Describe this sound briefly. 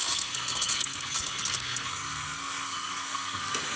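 Espresso machine steam wand hissing in a stainless pitcher of milk.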